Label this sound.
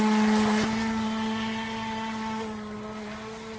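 RC boat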